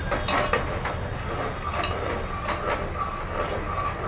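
Metal spoon clinking and scraping against an aluminium pot as jaggery syrup is stirred, with a few sharp knocks in the first second and again around two to three seconds in.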